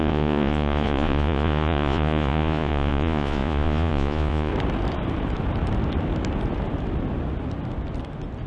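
Airbus A380's four turbofan engines at takeoff thrust, a steady rushing noise that slowly fades as the airliner climbs away, with rain mixed in.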